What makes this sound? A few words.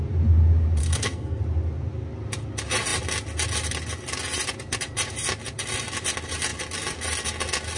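welder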